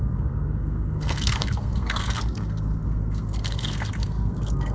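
Water trickling and dripping in a few short bursts as a fishing line and float are lowered into the pond beside a wooden boat, over a steady low hum.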